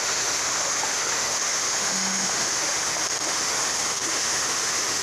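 Shallow river flowing over a stony, gravelly bed: a steady sound of running water.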